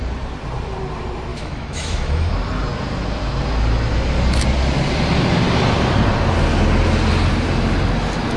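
City bus engine rumbling as it passes, swelling from about one and a half seconds in, with a short sharp sound about halfway through.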